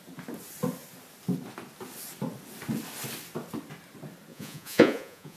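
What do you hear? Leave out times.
Light, irregular footsteps and soft taps on wooden stair treads.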